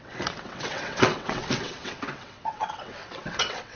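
Cardboard product boxes and plastic bags being handled and shifted while gifts are unpacked: irregular crinkling, rustling and light knocks, starting about half a second in.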